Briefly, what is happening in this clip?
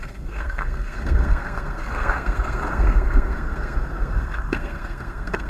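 Skateboard wheels rolling over asphalt, a steady gritty rumble, with several sharp clacks of the board hitting the ground.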